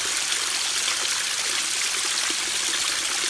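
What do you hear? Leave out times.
Steady hiss of water trickling and pouring off sandstone rock ledges.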